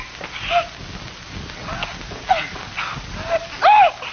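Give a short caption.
A few clinks and a thud as a ceramic bowl and tableware are set down on a table.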